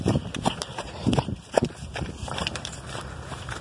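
Footsteps walking on grass, a soft thud about every third of a second, thinning out in the second half.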